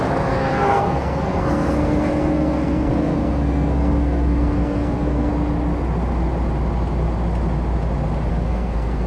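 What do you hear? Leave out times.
Porsche 968's 3.0-litre inline-four engine running at low revs, heard from inside the cabin with road and wind noise, as the car slows from about 40 mph to a crawl.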